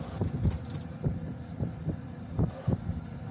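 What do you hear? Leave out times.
Wind buffeting the microphone: a low rumble that swells and drops in irregular gusts, with sudden short hits.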